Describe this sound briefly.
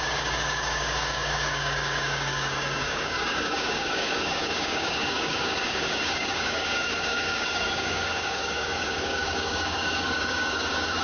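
Bandsaw running steadily as it cuts a block of wood.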